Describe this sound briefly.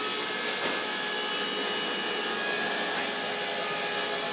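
The laser cutter's coolant water pump running with a steady whir and several whining tones.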